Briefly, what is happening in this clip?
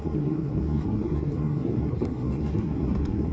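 Steady low rumble in the cabin of a Boeing 737-800 as it taxis onto the runway, its two CFM56-7B26 turbofan engines at taxi power.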